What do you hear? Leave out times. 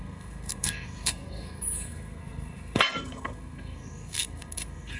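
Raw giant taro (mankachu) being sliced and its peel cut away against an upright bonti blade: a series of short, sharp crisp cuts.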